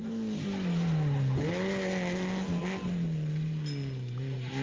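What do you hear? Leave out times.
Rally car engines pulling hard on gravel, the engine note repeatedly dropping as the drivers lift off and climbing again as they accelerate away. Gravel and dust spray up from the tyres.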